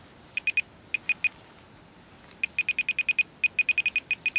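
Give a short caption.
Minelab Pro-Find 25 pinpointer beeping as it picks up a metal target in the soil. First come short clusters of two to five high beeps.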